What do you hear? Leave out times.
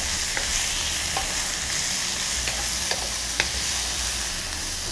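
Stir-fry vegetables sizzling steadily in a hot wok of avocado oil, garlic and ginger as they are tipped in and stirred with a wooden spoon. A few sharp clicks of the spoon knocking against the pan.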